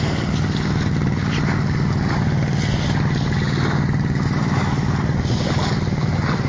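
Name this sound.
boat engine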